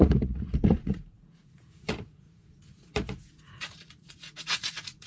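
Thumps from a plastic storage tote being handled and set down in the first second, then a couple of knocks. From about four seconds in, quick, scratchy strokes of 60-grit sandpaper hand-sanding a carved wooden fishing lure.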